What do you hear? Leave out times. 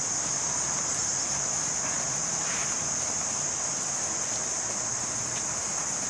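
A steady high-pitched insect chorus, with faint hoofbeats of a horse trotting on soft sand arena footing.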